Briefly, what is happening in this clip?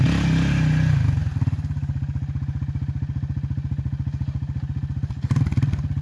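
Lifted Honda 300 ATV's single-cylinder four-stroke engine revving up and down as the quad spins donuts on snow.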